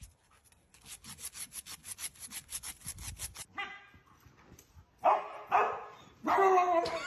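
A dog barking and yelping in two loud bouts in the second half, the later one with whining glides in pitch. It is preceded by a fast scratchy rhythm of about seven strokes a second that lasts nearly three seconds.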